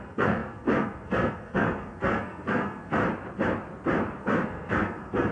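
Steam locomotive exhaust chuffing in a steady rhythm of about two beats a second as it pulls a freight train.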